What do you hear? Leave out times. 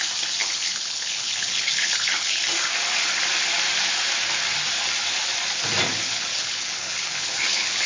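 A few clinks and knocks of a metal spatula against an aluminium kadai.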